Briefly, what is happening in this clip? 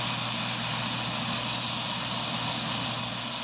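Case IH 5088 combine harvester running steadily under load while harvesting barley.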